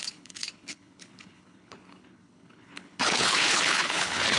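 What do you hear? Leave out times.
A spoon clicking and scraping lightly in a ceramic bowl of frozen acai.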